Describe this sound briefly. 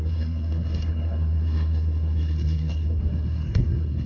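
An engine running at a steady speed, a low even hum, with a few faint light clicks over it.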